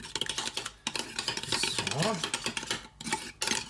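Metal spoon stirring a thick mayonnaise-and-mustard sauce in a ceramic bowl, clicking and scraping rapidly against the bowl's sides.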